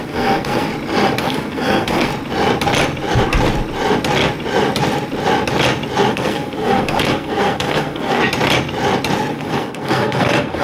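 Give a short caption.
Hacksaw blade cutting through a steel plate clamped in a vise, lubricated with cutting fluid.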